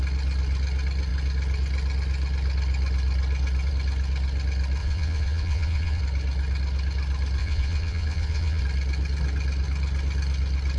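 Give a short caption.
1975 Chevrolet C65 truck's engine idling while the raised dump bed is let down on its hoist.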